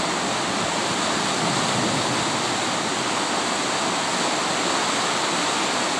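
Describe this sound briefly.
Beaverkill River rushing steadily over rapids, an even, unbroken wash of moving water.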